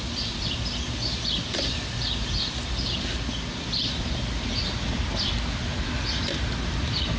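Small birds chirping: many short, high chirps repeating irregularly over a steady low outdoor rumble, with two sharp clicks, about one and a half seconds in and just under six and a half seconds in.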